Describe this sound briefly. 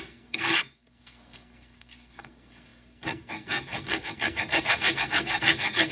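Hand file rasping across the edge of a cast-iron hand plane casting held in a vise.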